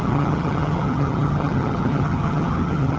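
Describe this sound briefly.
Steady road noise from inside a moving car: a low engine and tyre rumble with no sharp events.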